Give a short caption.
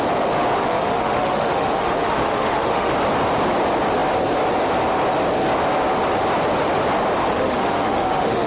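Steady, loud rush of wind noise on a gliding FPV model plane's onboard microphone, the motor throttled back to almost nothing, with a faint whistle that wavers slowly in pitch.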